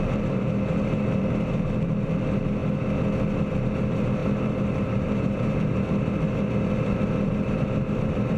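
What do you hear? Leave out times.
Engine of a 35-foot Lightning powerboat running at high speed, a steady drone that holds the same pitch throughout, over the constant rush of water and wind.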